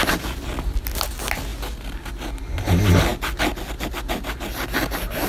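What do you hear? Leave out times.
Irregular scratching and rubbing of a pen and hands on paper.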